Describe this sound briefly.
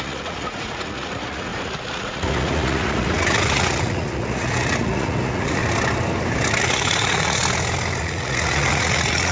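Class 37 diesel locomotives' English Electric engines working hard under power, in several short clips. The engine is much louder from close by after the first cut.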